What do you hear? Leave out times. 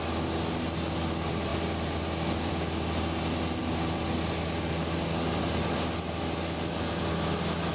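Cessna 172 Skyhawk's piston engine and propeller running steadily in level flight, heard from inside the cabin.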